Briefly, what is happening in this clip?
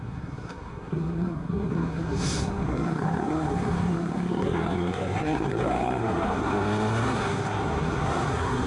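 Honda CB300 motorcycle's single-cylinder engine running under way in traffic.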